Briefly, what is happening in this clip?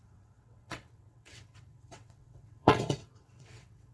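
Scattered metal knocks and clanks as a cast-iron camp oven is handled at the campfire.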